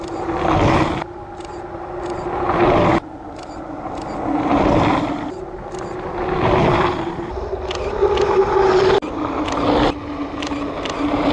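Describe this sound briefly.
Mountain bikes passing close one after another on a dirt-and-gravel descent, their tyres crunching over the loose surface.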